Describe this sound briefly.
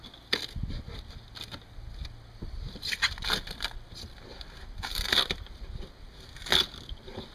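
Water-rotted thin plywood skin of a trailer bunk being pried and torn off its styrofoam core by hand: a series of irregular cracking and tearing rips.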